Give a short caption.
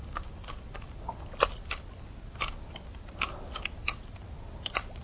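Fishing reel and rod clicking as a topwater lure is twitched back across the water.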